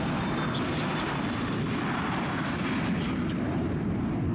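Jet engines of a three-engine Dassault Falcon business jet running loud and steady as it rolls along the runway past.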